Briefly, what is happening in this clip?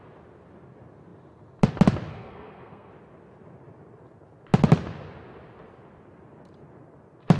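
Aerial firework shells bursting in a display.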